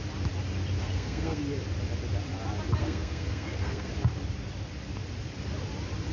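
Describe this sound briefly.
Volleyball being struck by players' hands.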